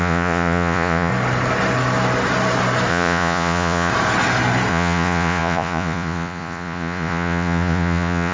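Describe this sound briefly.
Steady drone of a car driving at freeway speed, heard from inside the cabin: continuous engine and tyre noise with a low hum.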